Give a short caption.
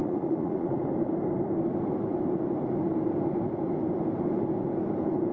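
Boeing 737-800 cabin noise in flight: the steady rush of airflow over the fuselage and the drone of its CFM56-7B turbofans, with a constant hum at its centre and no change throughout.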